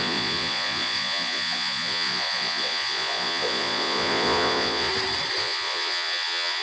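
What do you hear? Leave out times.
Cordless drill driving a screw into a wooden post, running without a break at a steady pitch with a high whine.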